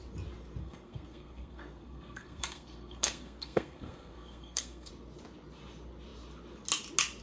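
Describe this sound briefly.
Eating a seafood boil of crab legs and lobster tails.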